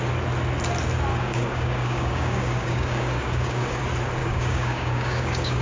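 Plastic-gloved hands handling a cooked crab: soft squishing and rustling with a few faint clicks, over a steady low hum.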